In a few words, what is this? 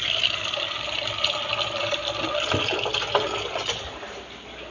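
water tap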